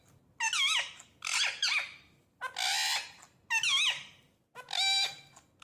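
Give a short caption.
Indian ringneck parakeet calling over and over.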